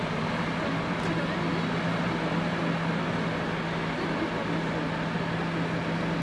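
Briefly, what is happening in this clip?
Diesel engines of heavy loaded MAN tipper trucks running at low revs: a steady low hum over a broad roar.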